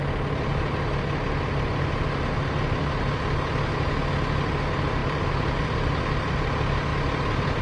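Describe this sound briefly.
Road traffic heard from a roof-mounted camera on a car.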